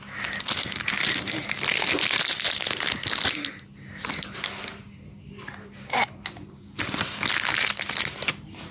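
Aero chocolate bar wrapper crinkling and rustling as the bar is unwrapped and handled. A long bout of crinkling fills the first few seconds, and a shorter one comes about seven seconds in.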